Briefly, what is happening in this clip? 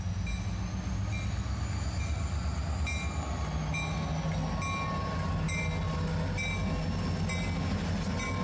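Two EMD two-stroke diesel locomotives approaching and passing.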